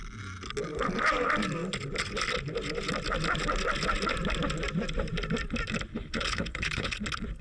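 Muffled underwater noise picked up by a camera on a fishing line: a dense clatter of knocks and rattles over a low rumble, starting about a second in.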